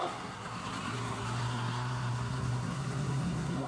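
Vintage fire truck in a parade: its horn sounds at the very start and cuts off. Then a low, steady engine drone runs. Near the end a siren starts a fast rising-and-falling wail.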